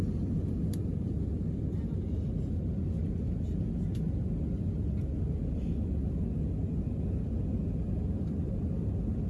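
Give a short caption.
Jet airliner cabin noise: a steady, loud low rumble of engines and airflow as the plane climbs after takeoff.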